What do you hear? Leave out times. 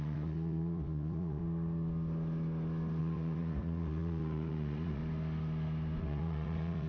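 Outboard motor pushing a small fibreglass fishing boat at speed, running steadily.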